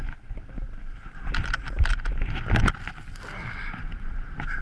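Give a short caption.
Skis scraping and chattering over chunky, tracked-up snow on a steep run, with a low rumble underneath and several sharp clacks.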